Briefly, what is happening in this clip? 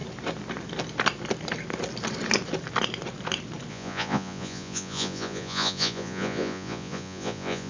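Close-miked chewing of soft potato wedges dipped in ketchup, with many short, irregular wet mouth clicks.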